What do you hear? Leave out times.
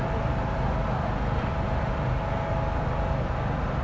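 Steady, loud, low mechanical rumble with a constant hum running through it, like a running engine or machine.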